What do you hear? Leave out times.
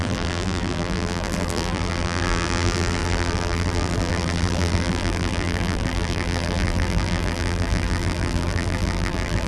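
A motor vehicle's engine idling steadily close by.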